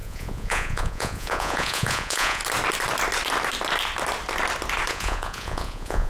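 Hand clapping: a dense, irregular patter of claps that starts about half a second in and thins out near the end.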